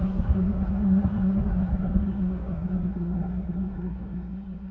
under the Koroški bridge, Maribor, Slovenia - bridge support wind pipe
a pipe through ones of the concrete supports of the koroški (corinthian) bridge, presumably there to diminish wind resistance.
16 June, 14:53